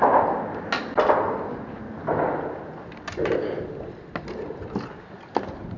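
Small waves slapping against the boat's hull in uneven splashes about once a second, with a few sharp clicks and knocks from the fishing rod and gear being handled.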